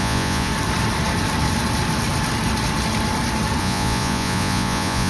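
Steady background rumble and hiss of a large indoor pool hall, with a faint steady tone held throughout and no distinct events.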